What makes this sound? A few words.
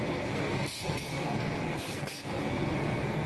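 injection moulding machine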